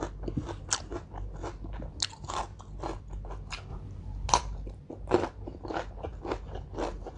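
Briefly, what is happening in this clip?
A person chewing and biting crunchy food close to the microphone.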